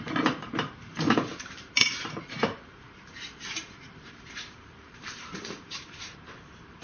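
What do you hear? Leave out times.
Irregular clicks and clatter of small hard plastic and metal parts being handled on a workbench, as a quadcopter's 3D-printed arms, motors and propellers are knocked and moved about.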